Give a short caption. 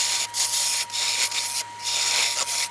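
Turning tool cutting into a walnut workpiece spinning on a wood lathe: a rough scraping hiss in quick, uneven strokes as the tool is pushed in and eased off. A steady high whine from the lathe runs underneath.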